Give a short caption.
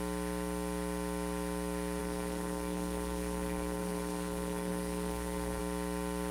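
Steady electrical mains hum and buzz in the audio feed, a low drone with a constant hiss, unchanging throughout.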